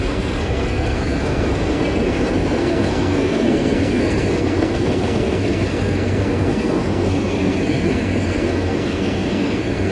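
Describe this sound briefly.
Freight train cars (tank cars, boxcars and covered hoppers) rolling past close by: a steady, loud rumble of steel wheels on the rails.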